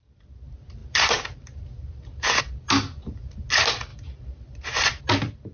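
Cardboard Glock 34 replica being worked by hand: its cardboard slide and mechanism snap with about six short, sharp clacks, some with a brief rasp just before.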